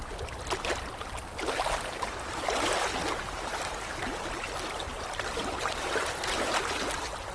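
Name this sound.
lake water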